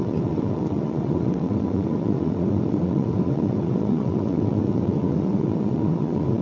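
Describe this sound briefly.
Steady engine and airflow noise inside the cabin of an Airbus A320-200 on final approach.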